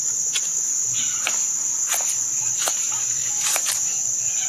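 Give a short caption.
Steady high-pitched drone of insects, with scattered clicks and taps of a knife cutting shallots and garlic on a wooden chopping board.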